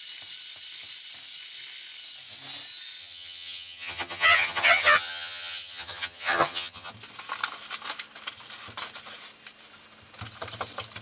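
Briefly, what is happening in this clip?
Sped-up work sounds.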